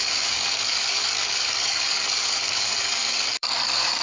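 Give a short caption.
Small electric motor of a Lima H0 model train running with a steady whir.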